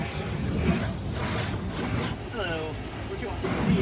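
Water jets in an automatic car wash tunnel spraying against a pickup's windshield and body, heard from inside the cab as a steady rushing hiss.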